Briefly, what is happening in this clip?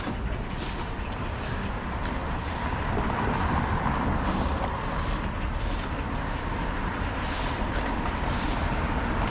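City road traffic: vehicles passing along the street.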